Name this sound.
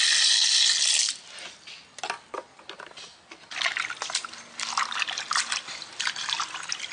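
frying fish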